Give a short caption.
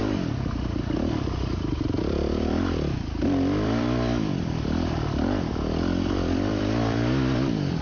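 Off-road dirt bike engine heard from on the bike, revving up and falling back again and again as the rider works the throttle over a rough trail, with clattering from the bike over the bumps.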